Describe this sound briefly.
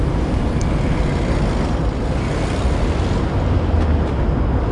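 Audi SUV driving slowly past.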